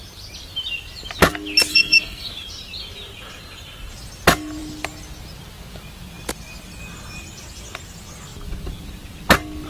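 Three shots from a spring-powered bolt-action airsoft sniper rifle, each a single sharp crack with a short low ring after it: about one and a half seconds in, at four and a half seconds, and near the end. Just after the first shot come three quick clicks.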